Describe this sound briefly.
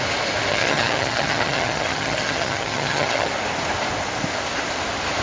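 Passenger coaches of an EP09-hauled express train rolling along the track, with a steady rumble and wheels ticking over the rails.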